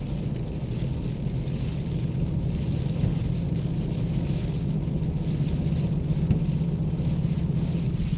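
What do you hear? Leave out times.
Steady cabin noise of a car driving at freeway speed on wet pavement: a low, even drone with a hiss of tyres on the wet road.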